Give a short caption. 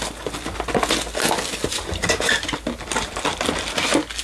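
Plastic shrink wrap being pulled and torn off a cardboard box of trading cards.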